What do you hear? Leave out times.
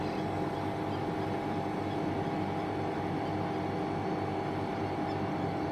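A motor running with a steady hum of several held tones, with a few faint short high chirps over it.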